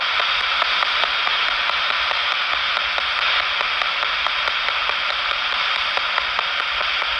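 Hiss of radio static from a handheld ghost-hunting radio-sweep device (spirit box), with faint clicks a few times a second as it steps through frequencies.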